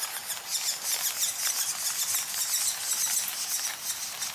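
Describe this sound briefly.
Steady patter of rain and drizzle: many small drops tapping on leaves and bark, a dense crackling hiss that swells and eases.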